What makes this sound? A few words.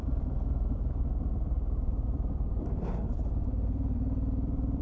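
motorcycle engine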